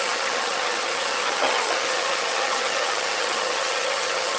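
D51 498 steam locomotive standing ready to depart, giving off a steady hiss of steam with a steady hum running underneath.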